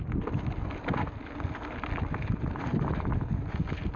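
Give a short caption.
Mountain bike rolling fast down a bumpy dirt trail: irregular rattling and knocking from the bike and tyres jolting over the ground.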